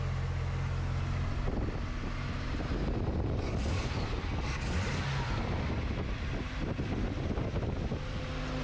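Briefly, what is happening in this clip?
Ford 302 V8 engine in a 1951 Ford F3 pickup, heard at the engine bay.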